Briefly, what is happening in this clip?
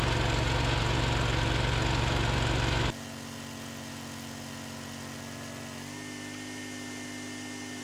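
Snowblower engine running steadily under load.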